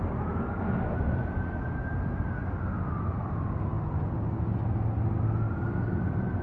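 A siren wailing slowly up and down, rising and falling about twice, over a steady low rumble.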